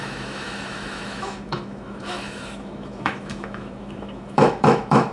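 A person tasting food: two soft, breathy exhales while chewing, then a quick run of about seven short, sharp sounds roughly five a second near the end.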